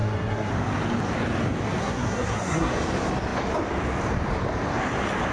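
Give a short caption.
Steady road traffic noise from passing cars and motorbikes, with wind rushing over the microphone of a moving bicycle.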